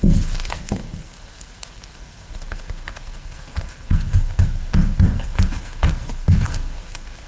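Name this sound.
paper towel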